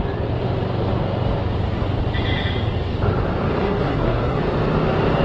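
Motorcycle engine running steadily while riding, a low hum under road and wind noise.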